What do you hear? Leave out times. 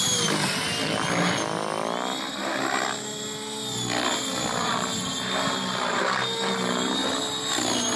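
Electric Align T-Rex 700 RC helicopter's motor and rotors spooling up under a slow-start ESC.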